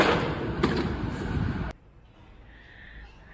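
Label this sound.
landing thuds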